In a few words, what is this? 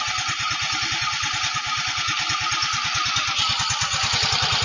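scooter engine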